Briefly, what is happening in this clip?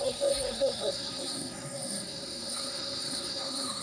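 Insects, crickets or similar, trilling in a steady high shrill chorus that breaks off and resumes.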